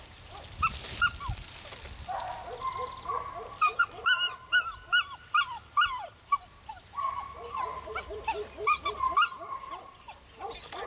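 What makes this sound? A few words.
dog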